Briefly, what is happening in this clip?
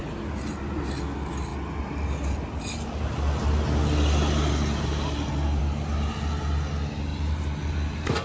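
An engine running steadily with a low hum.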